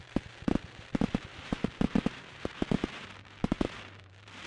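Aerial fireworks going off: a rapid string of sharp bangs for about three and a half seconds over a steady hiss, and a louder hiss swelling near the end as the glittering stars burn out.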